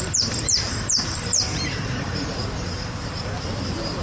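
A jilguero (saffron finch) singing: a quick run of about five high, downward-slurred notes in the first second and a half, then it stops.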